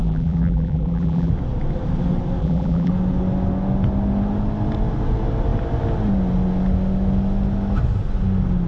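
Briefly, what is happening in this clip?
Car engine heard from inside the cabin on a track lap, its pitch climbing under acceleration and falling off under braking, with several quick drops as the gears change. Road and wind noise run underneath.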